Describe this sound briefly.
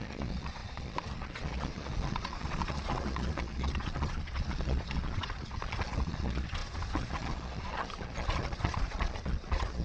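Mountain bike running down a rough bike-park trail: tyres on dirt and stones and the bike clattering and rattling over bumps, with wind rumble on the microphone.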